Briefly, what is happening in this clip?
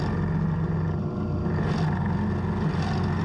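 Drill press running steadily, with its bit cutting into a small 3D-printer extruder part to open a hole for a bushing.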